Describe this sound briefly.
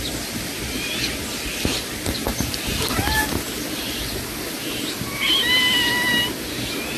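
Kitten meowing.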